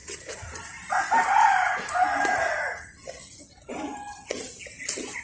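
A rooster crowing once, a single call about two seconds long that starts about a second in, with a few light clicks and rustles of handling around it.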